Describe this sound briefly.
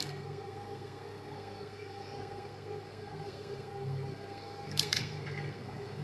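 Industrial sewing machine stitching bias binding onto fabric.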